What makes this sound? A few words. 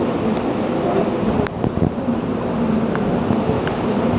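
barn fan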